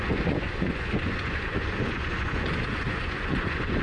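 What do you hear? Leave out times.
Steady wind rush on the microphone of a moving Kaabo Mantis electric scooter, with the rumble of its tyres rolling over a rough dirt-and-gravel trail.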